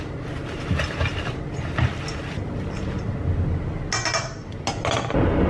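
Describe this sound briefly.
Shredded cabbage salad tossed with a wooden utensil in a stainless steel bowl: soft rustling.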